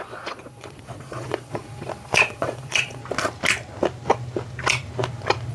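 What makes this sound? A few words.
chewing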